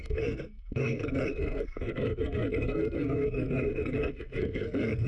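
Scraper rasping barnacles off a fishing boat's hull: continuous rough scraping with a short break about half a second in.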